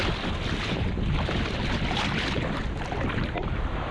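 Wind buffeting the microphone with a steady low rumble, over choppy sea water lapping and splashing close by.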